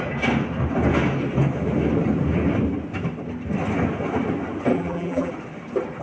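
SANY hydraulic excavator digging its bucket into a pile of blasted rock: the diesel engine working under load while the rocks scrape and clatter against the bucket, with scattered sharp knocks. The digging noise eases off in the last few seconds.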